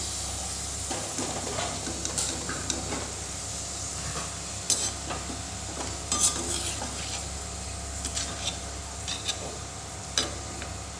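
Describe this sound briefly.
Onion slices deep-frying to a crisp red-brown in hot oil in a karahi, sizzling steadily, while a perforated metal skimmer scrapes and clicks against the pan, lifting the fried onions out.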